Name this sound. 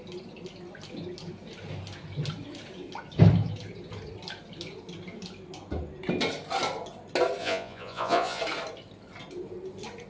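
pouring liquid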